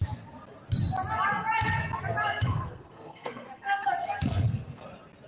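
Basketball dribbled on a hardwood gym floor: several irregularly spaced thuds, with voices calling out in between.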